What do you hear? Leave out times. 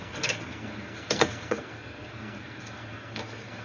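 Cutlery and dishes clinking: irregular light taps and clicks of utensils against bowls and plates, some with a brief ring, coming in small clusters.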